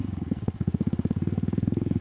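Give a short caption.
Vespa Sprint 150's single-cylinder four-stroke engine through a Shijiro Baby Monster aftermarket exhaust run without its dB-killer insert, idling and blipped on the throttle. Three runs of quick repeated revs, each rising sharply and dropping back to idle, come between stretches of steady idle.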